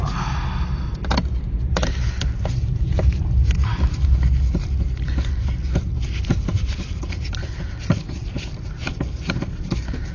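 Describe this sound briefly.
Phillips screwdriver turning a screw out of the interior door-handle recess of a car door panel, with small irregular clicks and scraping of the tip in the screw head, over a steady low rumble.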